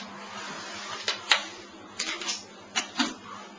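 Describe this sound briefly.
Irregular light clicks and taps, about a dozen, scattered over a steady low hum.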